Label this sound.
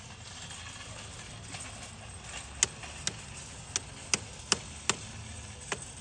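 battery terminal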